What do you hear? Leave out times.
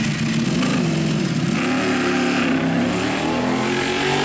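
Performance car engines accelerating hard and loud.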